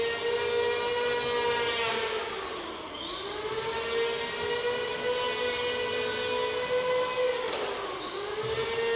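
Corded electric hand planer running with a steady high whine while trimming the edge of a door; its pitch dips twice, about three and eight seconds in, and climbs back.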